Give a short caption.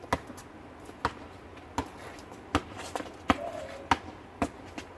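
Basketball dribbled on an asphalt driveway.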